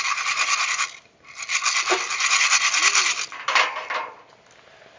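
Fast rasping, scraping strokes in two runs, one of about a second and one of about two seconds, with a short burst near four seconds in.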